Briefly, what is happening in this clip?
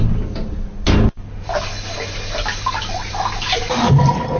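Bathroom tap running into a sink with water splashing, as someone washes their face.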